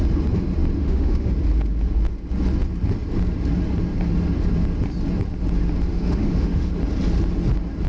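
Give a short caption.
Steady low rumble in the cabin of a Boeing 737 rolling on the ground just after landing: engine noise mixed with the wheels running over the pavement.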